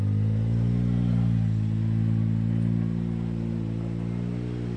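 Can-Am Maverick X3 side-by-side's three-cylinder engine running steadily at low speed as the vehicle rolls in slowly.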